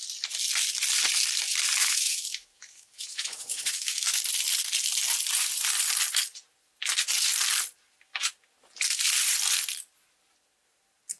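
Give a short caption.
Styrofoam beads pouring from a plastic bag onto slime in several hissing rushes. After a short pause, hands squish and crunch the slime mixed with styrofoam beads and cubes, a steady run of crackly squelches.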